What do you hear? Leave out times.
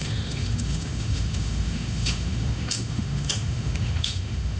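Eating sounds: a spoon and fork scooping sweet-and-sour fried fish off a metal tray, heard as scattered soft clicks and clinks over a low steady hum.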